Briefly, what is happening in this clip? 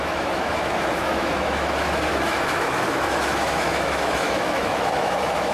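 Freight train hauled by two class 742 diesel locomotives running past, the engines' steady hum giving way to the clatter of heavy open freight wagons rolling over the rail joints.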